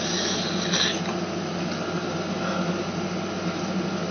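Steady low mechanical hum, with a brief rustle about a second in.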